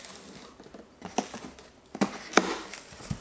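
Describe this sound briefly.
Cardboard shipping box opened by hand: packing tape ripped off, cardboard flaps and boxes scraping and knocking, and plastic packaging crinkling. There are many short knocks and several longer rips.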